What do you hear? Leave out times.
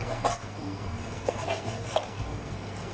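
Kitchen knife chopping thin-sliced pork shoulder loin on a cutting board: irregular knocks of the blade striking the board, a dozen or so, sometimes two in quick succession.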